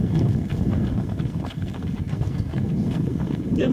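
Footfalls of a small group of people jogging together on a dirt road, many short soft thuds over a steady low rumble. The sound cuts off suddenly at the end.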